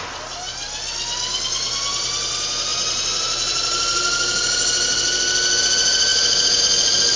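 PCC streetcar traction motor spinning up from standstill: a couple of sharp clicks at the start, then an electric whine that rises steadily in pitch as the motor gathers speed and levels off near the end, over a steady low hum.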